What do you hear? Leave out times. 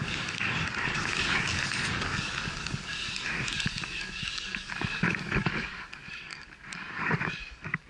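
Skis running through deep powder snow: a steady hiss and rush of snow, with scattered short knocks and scrapes.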